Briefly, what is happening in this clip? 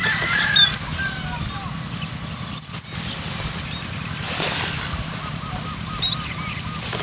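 Male red avadavat (strawberry finch) singing.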